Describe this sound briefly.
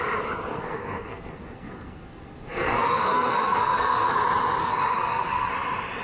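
A woman breathing slowly and audibly in a yoga breathing exercise.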